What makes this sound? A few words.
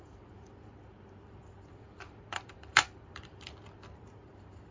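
toy handling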